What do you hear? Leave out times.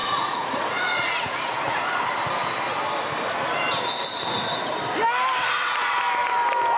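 Indoor volleyball rally: sneakers squeaking on the court, the ball being struck, and players and spectators calling out.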